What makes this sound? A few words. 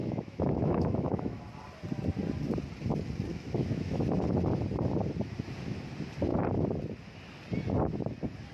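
wind noise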